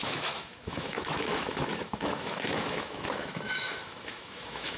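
Plastic grocery bags and packaging rustling and crinkling as items are handled, with a few light knocks, busiest in the first few seconds.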